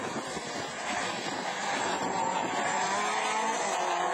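Rallycross cars' engines running hard as they race round the circuit, several engine notes together, getting louder from about halfway as the cars come closer.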